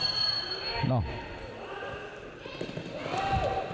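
Handball play on an indoor court: the ball bouncing with thuds, and shoes squeaking on the floor with a few high steady tones near the start and again late on.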